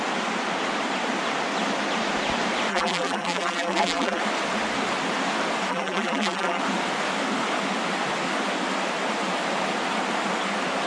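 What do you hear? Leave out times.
Steady, even rush of a creek's current running over a rocky riffle.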